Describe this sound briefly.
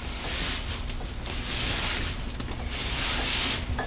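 Hands kneading a large ball of sourdough bread dough on a floured wooden table: repeated soft pushes and rubbing of the dough.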